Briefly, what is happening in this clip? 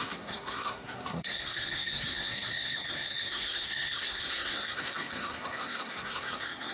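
Bamboo kolecer wind propellers spinning in the wind, the propeller hub squealing on its axle.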